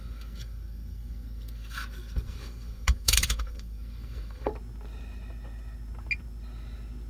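A few sharp small clicks and a brief clattery scrape about three seconds in, over a steady low hum.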